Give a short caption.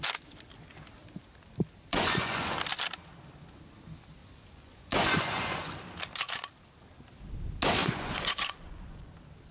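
Madsen M47 bolt-action rifle in .30-06 firing ten shots.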